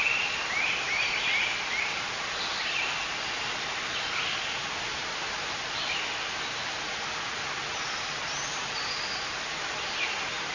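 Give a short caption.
Spring woodland ambience.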